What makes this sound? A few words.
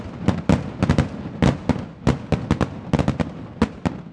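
fireworks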